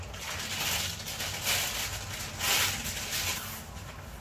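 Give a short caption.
Plastic bags rustling and crinkling as they are handled and sorted, densest in the first two-thirds, with a couple of light knocks of items being moved.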